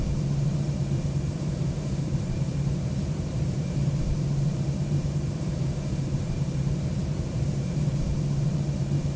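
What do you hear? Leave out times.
Steady Airbus A320 cockpit background noise during a climb: an even drone of engines and airflow with a strong, unchanging deep hum.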